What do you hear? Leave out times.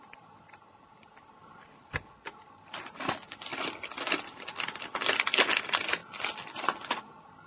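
A cat crunching and chewing a dried kamaboko (hoshikama) fish-paste treat.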